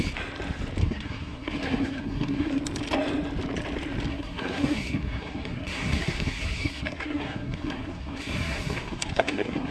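Mountain bike rolling fast along a dirt forest singletrack: steady tyre noise on the packed dirt with rattling and knocks from the bike over bumps, a sharp knock near the end, and wind on the microphone.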